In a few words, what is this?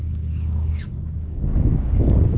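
wind and water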